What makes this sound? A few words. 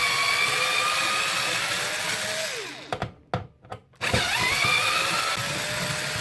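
power drill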